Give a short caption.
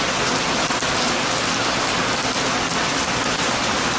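Steady rain falling, with scattered drops ticking against window glass.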